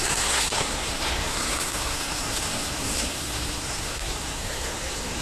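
Pork ribs sizzling on a wire grill over charcoal embers: a steady hiss with a few faint pops in the first second.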